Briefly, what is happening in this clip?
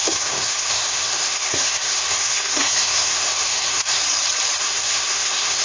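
Chopped onions and tomatoes sizzling in oil in a metal kadhai: a steady frying hiss.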